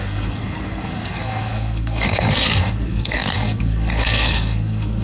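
A person snoring: a quiet stretch, then three loud snores about a second apart.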